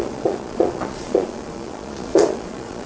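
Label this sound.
whiteboard marker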